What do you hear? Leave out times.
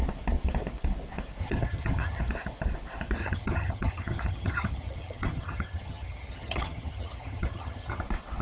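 Plastic stylus tapping and scratching on a tablet computer screen while writing by hand: a dense, irregular run of small clicks and taps.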